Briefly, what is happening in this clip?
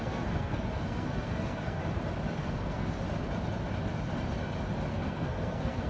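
Freight train cars rolling steadily across a steel trestle bridge, with a continuous clatter of wheels on the rails.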